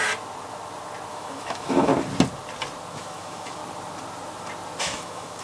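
Amiga 1200's floppy drive reading a demo disk, making short buzzing, clicking bursts as the head seeks: one at the start, one about one and a half seconds in and one about four and a half seconds in, with scattered small ticks between.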